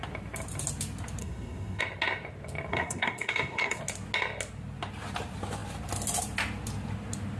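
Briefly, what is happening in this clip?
Glass marbles dropped one after another into a wooden zigzag track, clicking and clinking against each other and the wood as they roll into the groove and pile up behind a wooden block.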